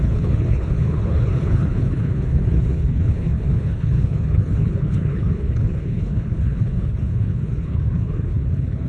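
Steady low engine rumble, even throughout with no distinct events.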